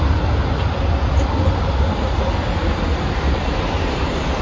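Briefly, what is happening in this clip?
Steady low rumble of passing vehicles on a city street.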